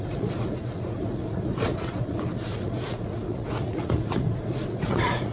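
Scissors scraping and cutting through packing tape on a cardboard box, over a low steady hum, with a sharp snap near the end.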